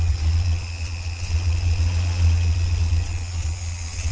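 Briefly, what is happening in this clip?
1969 Ford Econoline 200's V8 running with its valve covers off and the rocker arms exposed, just after an overhaul.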